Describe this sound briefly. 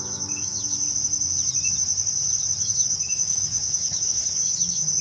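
Insects, likely crickets, trilling in one steady high-pitched note.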